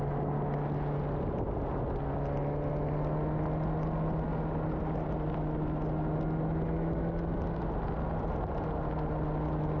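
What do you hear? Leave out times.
Motorcycle engine under way, heard from onboard the bike. Its pitch falls and rises again a couple of times as the bike slows for bends and speeds up. A steady low rush of wind and road noise runs under it.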